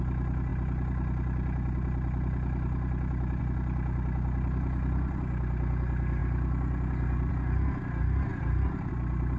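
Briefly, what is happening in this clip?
Compact tractor's diesel engine running steadily at idle.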